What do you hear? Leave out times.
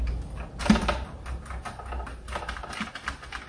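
Small screwdriver driving screws into the plastic stock of a Dart Zone Pro MK4 foam-dart blaster, with faint, scattered clicks and taps of plastic parts being handled.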